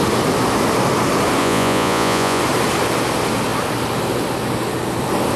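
Ocean surf breaking and washing up a sandy beach: a steady, even rushing of water.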